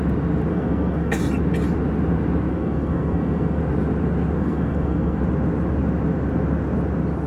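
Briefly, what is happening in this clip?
Airliner cabin noise of an Airbus A320-214 in cruise.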